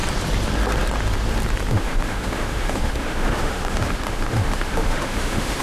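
Outdoor street noise: a steady hiss scattered with many small, irregular ticks and taps, like light patter or footfalls on pavement.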